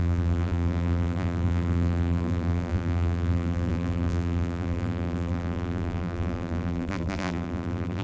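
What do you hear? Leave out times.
Bicycle drivetrain turning in a repair stand, with the rear hub's freewheel ratchet clicking steadily.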